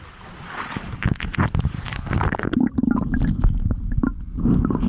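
Low, uneven rumbling with irregular crackles and knocks, loudest in the middle and again near the end: wind buffeting a phone's microphone, with handling noise.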